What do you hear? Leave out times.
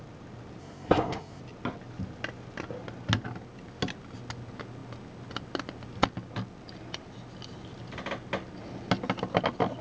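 Sharp plastic clicks and snaps of blue Loc-Line ball-and-socket hose segments being handled and pressed together in Loc-Line assembly pliers.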